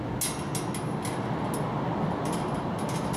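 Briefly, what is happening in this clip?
Light metallic clinks and taps, a handful of them at uneven intervals, as metal cross-brace rods and screws are fitted by hand onto a tubular metal wardrobe frame, over a steady background hiss.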